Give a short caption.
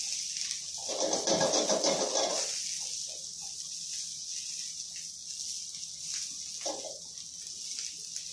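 Hot oil sizzling steadily in a wok on a gas burner.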